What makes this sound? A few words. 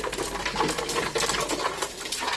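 tricycle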